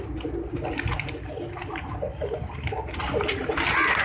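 Domestic pigeons cooing faintly, with a low background hum.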